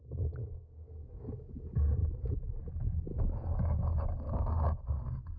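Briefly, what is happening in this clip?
Low, uneven rumble of wind buffeting the microphone over street traffic, with a few short, sharp knocks.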